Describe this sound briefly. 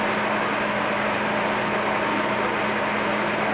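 Steady low electrical hum with a hiss.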